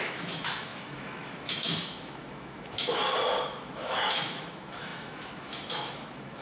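A wall-mounted pull-up bar clicks and knocks as a man grips it and does pull-ups. A few short, hard puffs of breath come in between, the loudest about three seconds in.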